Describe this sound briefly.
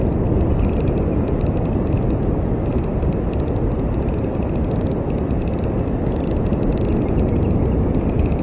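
Ryobi Smurf 1000 spinning reel cranked steadily to retrieve a hooked squid.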